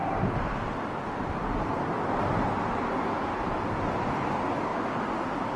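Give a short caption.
JR Kyushu 813 series electric multiple unit pulling into a station, its wheels rumbling on the rails as it slows.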